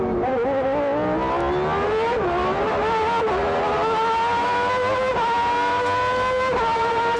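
Honda RA168E 1.5-litre turbo V6 in a McLaren MP4/4, heard onboard under hard acceleration. The engine note climbs steadily in pitch and drops sharply at each upshift, four times.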